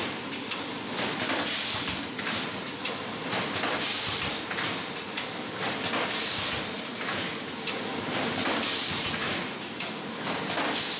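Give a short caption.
Bottle blow moulding machine running in production: steady mechanical clatter from the preform chain conveyor and oven.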